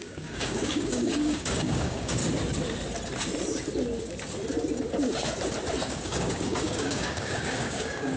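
Racing pigeons cooing, a continuous low warbling, with scattered sharp clicks and taps throughout.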